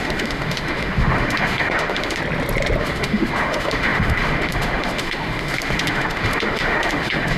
Recording with composer Elias Anstasiou
Περιφέρεια Ιονίων Νήσων, Αποκεντρωμένη Διοίκηση Πε, 18 January 2022